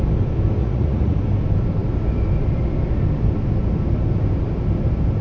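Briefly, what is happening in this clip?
Interior noise of a CRRC-built Hanoi Metro train car.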